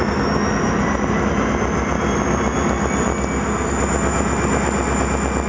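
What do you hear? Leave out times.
Diesel-electric locomotive engine revving up from idle with a rising whine, holding at high speed.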